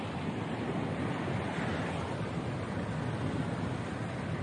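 Steady rushing of floodwater thrown up by a car's tyres as it drives through water lying across the road, heard from inside the car.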